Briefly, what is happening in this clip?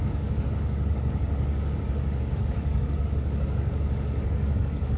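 Truck's diesel engine and road noise heard from inside the cab while driving: a steady low rumble that holds even throughout.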